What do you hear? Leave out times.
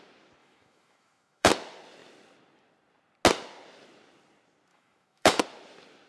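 A 500 gram multi-shot firework cake firing.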